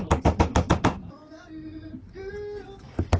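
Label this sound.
clicks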